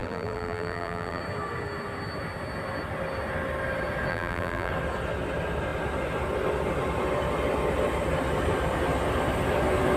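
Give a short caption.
BR 233 'Ludmilla' diesel locomotive hauling freight wagons, its engine running with a steady drone that grows steadily louder as it draws near and passes.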